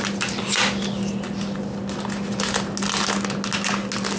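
Foil dog-tag pack wrapper crinkling and tearing as it is pulled open by hand, in a string of short crackles with one sharper one about three-quarters of a second in and more near the end.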